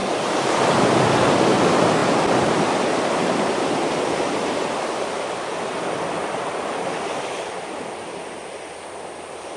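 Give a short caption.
Sea waves breaking and washing up a beach.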